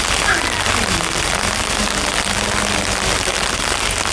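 Steady rain pattering on hard surfaces, with many small drop ticks.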